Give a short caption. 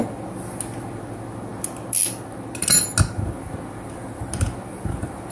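Steel hand tools (a bolt, a socket and a 12 mm wrench) clinking and tapping against an aluminium LS cylinder head while being set up to press on a valve stem seal: a string of short, sharp metallic clinks.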